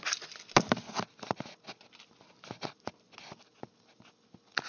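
Handling noise from a handheld camera and BB gun being moved about: rustling in the first second, then scattered sharp clicks and taps, with one louder click near the end.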